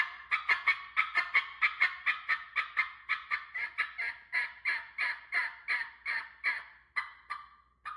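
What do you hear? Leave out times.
Wild turkey hen calls made on a raspy three-reed batwing latex diaphragm mouth call.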